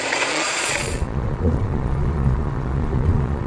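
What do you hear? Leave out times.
Steady road noise heard from inside a car cruising on a freeway: a low rumble of tyres and engine.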